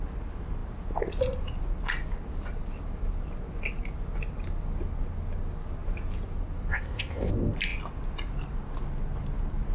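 Soft, close-miked mouth and chewing sounds with scattered small clicks, plus two sharper plastic clicks about one and two seconds in as a plastic shaker bottle is handled and closed, and a dull knock later on.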